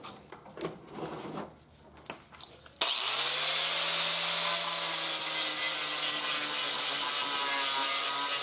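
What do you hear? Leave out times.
Cordless electric ratchet running in short bursts as it backs bolts out of a steel mower-deck bracket, with small clinks of parts between.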